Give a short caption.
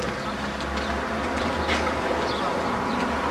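Outdoor court ambience: a steady low rumble with a few sharp knocks.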